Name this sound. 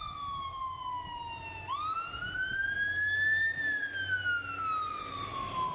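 siren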